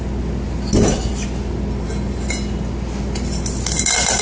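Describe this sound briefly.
Stainless steel perforated steamer basket clinking against its pot as it is lifted out and set back.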